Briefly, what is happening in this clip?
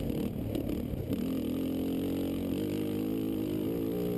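Race quad's engine running hard under throttle over a rough dirt trail, with rumbling wind and trail noise.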